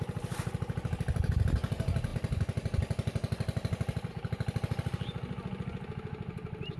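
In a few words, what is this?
engine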